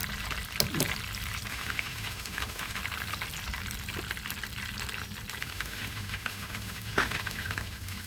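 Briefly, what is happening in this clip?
Food frying in oil in a pan on a portable gas camping stove, a steady sizzle with many scattered crackles.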